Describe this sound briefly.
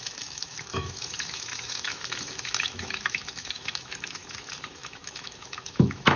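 Apple fritters deep-frying in a pan of hot oil: a steady crackling sizzle with scattered pops.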